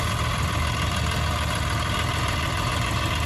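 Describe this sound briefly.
Massey Ferguson 241 tractor's three-cylinder diesel engine running steadily at work, its sound swelling and easing as the load changes.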